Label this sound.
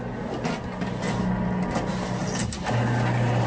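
sugar cane juicer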